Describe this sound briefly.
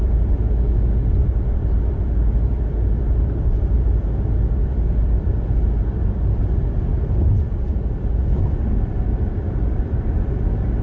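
Steady road and tyre rumble with engine hum from a car cruising at highway speed, heard from inside the cabin.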